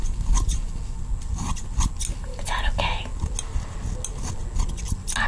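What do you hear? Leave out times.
Haircutting scissors snipping close to the microphone, with crisp irregular snips coming in scattered clusters.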